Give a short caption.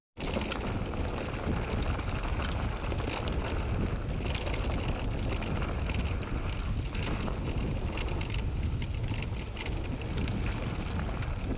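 Wind buffeting the microphone as an electric mountain bike rides an enduro trail, with the bike clicking and rattling over the rough ground.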